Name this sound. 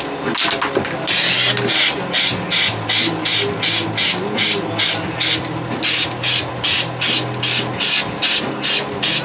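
spray can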